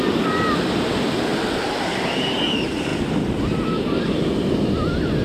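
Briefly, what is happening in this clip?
Ocean surf breaking and washing up the beach, a loud steady rush that swells and eases, with wind buffeting the microphone.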